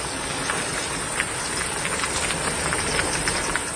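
Steady background noise of an outdoor field recording, with faint scattered ticks and knocks.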